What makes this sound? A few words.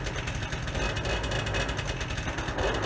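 ATV engine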